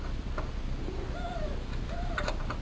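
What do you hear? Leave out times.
Scattered light clicks and knocks, about half a dozen, from tools and containers being handled during a tractor oil change, over a steady low background rumble.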